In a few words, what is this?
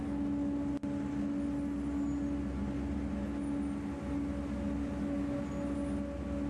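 machine hum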